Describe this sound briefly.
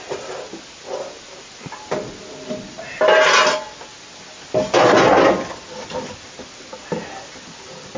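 Irregular metallic clanks and knocks from crew working in a steam locomotive's cab beside the lit firebox.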